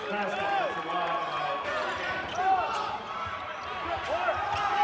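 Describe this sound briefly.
Live college basketball play on a hardwood court: sneakers squeaking many times as players cut and jump under the basket, with the ball bouncing and thumping and players calling out.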